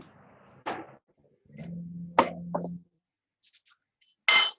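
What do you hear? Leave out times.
A few knocks and clatters of objects being handled.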